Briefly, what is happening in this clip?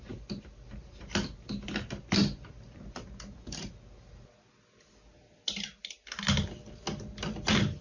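A marble rolling and rattling through a plastic block marble run's tracks and spiral bowls.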